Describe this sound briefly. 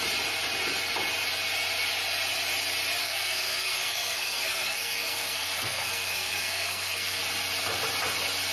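Automatic lighter-fluid filling and capping line running: a steady machine hiss over a low hum, with frequent small clicks and knocks from the machinery.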